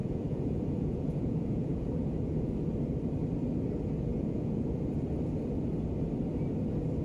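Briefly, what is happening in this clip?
Steady cabin noise of an Airbus A320 in flight, heard inside the cabin: the low rumble of the engines and the rush of air past the fuselage.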